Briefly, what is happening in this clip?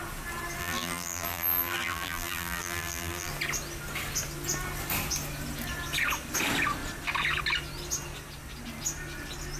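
Pet budgerigars chirping and chattering in short, scattered calls.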